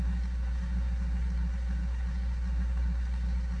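Steady electrical mains hum from the sound system: a low drone with many evenly spaced overtones, unchanging throughout, with a spoken word just at the end.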